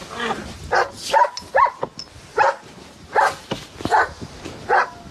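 A dog barking over and over, a little more than one bark a second.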